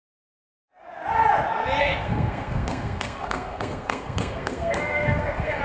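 Silence for about the first second, then people's voices over a low rumble, with a run of sharp knocks about three a second in the middle.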